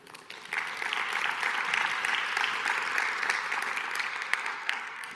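Audience applauding after a lecture. The clapping swells about half a second in, holds steady, and tapers off near the end.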